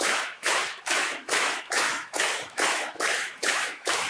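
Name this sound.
applause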